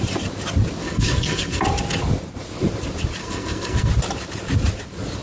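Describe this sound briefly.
Paintbrush rubbing and dabbing liquid finish inside a turned wooden bowl held on a stopped lathe, with scattered light clicks and knocks from the hands and the chuck.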